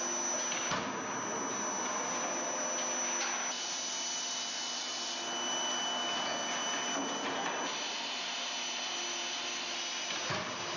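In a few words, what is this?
forging hammer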